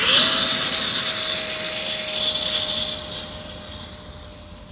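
Electric ducted fan of a Sebart Mini MB-339 model jet spooling up for its takeoff run: a whine that rises in pitch and then holds steady, with a strong rushing hiss, fading as the model rolls away down the grass strip.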